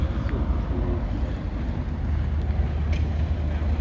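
Steady low outdoor rumble with no single clear source, carrying on evenly throughout.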